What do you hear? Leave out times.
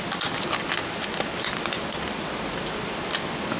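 Thin gold foil from a chocolate-coin wrapper crinkling and crackling in scattered small clicks as fingers fold and bend it around a stem.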